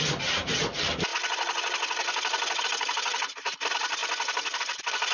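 Handsaw cutting across oak, scoring a guide kerf along the marked cut line. A few separate strokes come first, then about a second in the sawing turns into a fast, continuous rasping.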